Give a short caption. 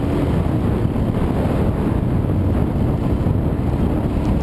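Off-road motorcycle engine running under load on a rough dirt trail, with heavy wind buffeting the microphone.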